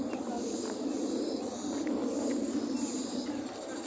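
Insects in the trailside vegetation, trilling in repeated high-pitched swells over a low, even background murmur.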